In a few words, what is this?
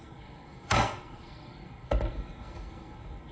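knock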